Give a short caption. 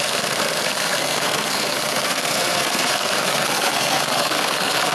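3-inch scale Aveling & Porter live steam traction engine model running steadily.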